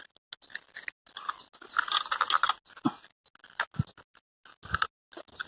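A person biting and chewing cooked crab, teeth cracking the shell: a flurry of small crisp clicks about two seconds in, then two single sharp cracks about a second apart.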